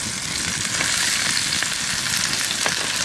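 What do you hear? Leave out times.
Garlic cloves and shallots frying with a steady sizzle in a black iron skillet over a wood fire.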